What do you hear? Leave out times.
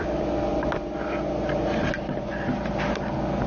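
Steady machine hum with several held tones, as from a running household appliance, with a few sharp clicks and knocks from the camera being handled.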